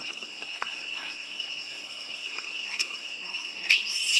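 Steady high insect drone with a few faint ticks. Near the end comes one short, high call that rises and falls.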